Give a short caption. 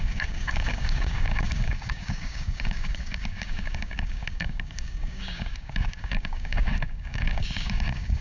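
Skis scraping and chattering over a tracked, packed-snow piste during a fast downhill run, with wind rumbling on the camera's microphone.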